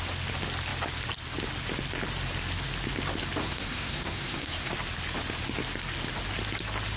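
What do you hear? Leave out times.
Rain falling steadily: a continuous hiss with many separate drops ticking sharply on the surface.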